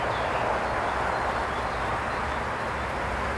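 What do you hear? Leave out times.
Steady hum of a honeybee colony buzzing from an open hive full of bees.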